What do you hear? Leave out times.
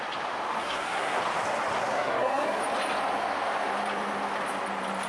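Rushing rumble of a train running on the rails.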